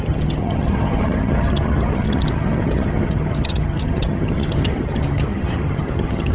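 Cats crunching dry cat food: faint, irregular crunchy clicks, more frequent from about one and a half seconds in, over a low rumble.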